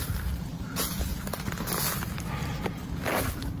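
Footsteps through leaf litter and undergrowth on a woodland floor, scattered light crackles and rustles, with a louder rustle shortly before the end.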